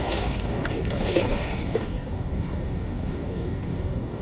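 Kayak paddle strokes, the blade dipping and dripping in calm lake water, for the first couple of seconds, then the paddling stops and only a low steady rumble is left.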